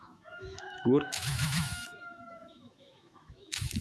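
A voice says "good" once, about a second in. Behind it a faint call holds one steady note for about two seconds over a short burst of hiss, and a few brief noisy bursts come near the end.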